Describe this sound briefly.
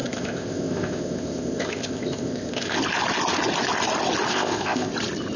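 A few light clicks early on.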